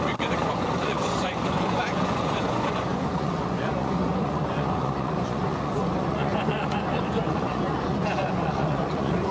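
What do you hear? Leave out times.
Ferry's engine droning steadily under indistinct chatter of people on deck.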